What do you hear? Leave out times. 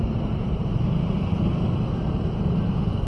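Steady rumble of a motorcycle engine and road noise heard from the rider's seat, riding among other motorcycles and cars in street traffic.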